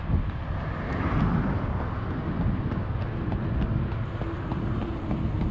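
Steady low rumble of wind and road noise on a moving microphone, with faint regular ticks through it.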